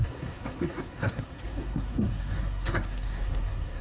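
A single dull thump just after the start, then a few light clicks, with a low steady rumble in the second half.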